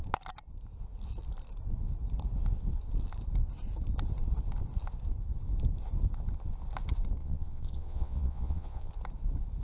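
Daiwa Fuego spinning reel being cranked to take up line on a hooked fish, with irregular mechanical clicks and ticks from the reel, over a heavy rumble of wind on the microphone.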